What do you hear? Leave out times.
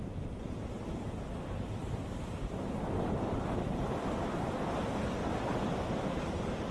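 Wind-driven waves on a flooded reservoir, surging and breaking against the shore and a sloping stone embankment, with wind buffeting the microphone.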